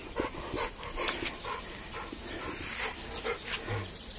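Near quiet: faint sounds of an American bulldog close by, with a few soft scattered ticks.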